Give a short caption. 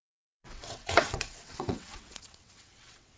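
Kitchen handling noises.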